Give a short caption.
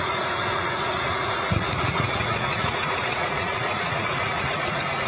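Small portable drill rig boring horizontally into rock: its motor and turning drill rod run with a loud, steady mechanical clatter.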